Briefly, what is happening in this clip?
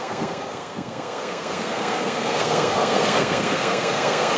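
North Sea surf breaking and washing up the beach around a wooden groyne and rocks.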